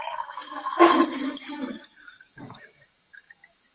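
Water poured from a steel bowl into a glass of orange squash syrup, splashing for about two seconds and then stopping.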